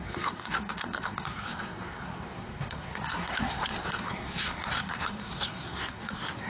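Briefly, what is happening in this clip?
Plastic spoon stirring thick block-printing paste (white binder with yellow colour) in a plastic cup, clicking and scraping against the cup's sides in quick irregular strokes.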